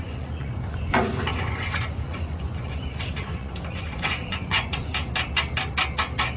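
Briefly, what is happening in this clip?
Hand ratchet clicking and metal parts clinking as a U-bolt exhaust clamp is fitted and tightened on the joint between the catalytic converter and the resonator pipe.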